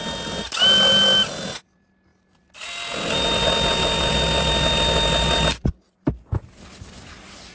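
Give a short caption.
Drill spinning a Dremel grinding stone against a crosslinked polyethylene fuel tank, grinding a V around a puncture hole.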